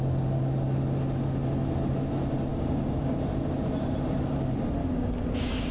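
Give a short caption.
Volvo B9TL bus's diesel engine running under way, heard from inside the bus as a loud steady drone with a strong hum.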